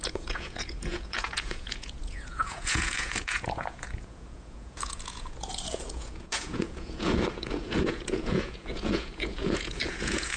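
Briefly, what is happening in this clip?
Close-miked crunching and chewing of a mouthful of small crunchy topping balls from an ice cream cake, with many crisp crackles.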